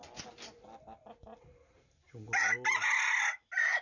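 Red junglefowl rooster crowing loudly and close by, starting a little past halfway. It is a single short crow, high-pitched, with a brief break before a clipped final note.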